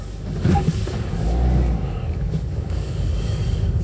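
Car driving slowly, heard from inside the cabin: a steady low engine and road rumble, with two sharp knocks a little under a second in and a brief swell of deeper rumble soon after.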